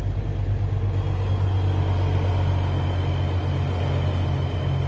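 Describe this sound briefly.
Diesel engine of a Volvo NH 380 truck running steadily as the truck drives, heard from inside the cab as a deep, even rumble.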